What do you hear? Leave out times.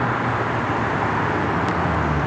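A few faint rustles and a sharp knock.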